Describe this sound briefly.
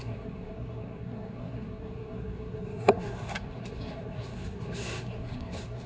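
Chef's knife slicing a carrot into batonnet sticks on a plastic cutting board.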